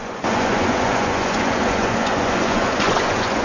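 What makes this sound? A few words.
stream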